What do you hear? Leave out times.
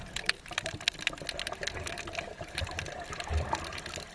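Underwater ambience picked up by a submerged camera: water moving and gurgling, dense with sharp crackling clicks.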